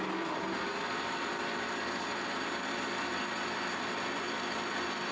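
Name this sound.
band saw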